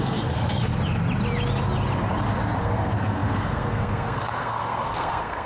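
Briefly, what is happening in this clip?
Soft footfalls and rustling on a grass lawn with a low rumble from a hand-held phone being carried and jostled.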